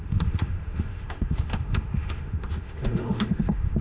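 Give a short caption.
Irregular light clicks and knocks of handling and movement over a low rumble.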